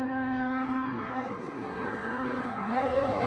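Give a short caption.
Big-bore two-stroke snowmobile engine on a Ski-Doo XM sled revving hard.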